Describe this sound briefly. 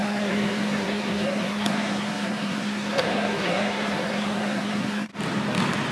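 Sneakers tapping and scuffing on a hardwood gym floor during side-stepping resistance-band walks.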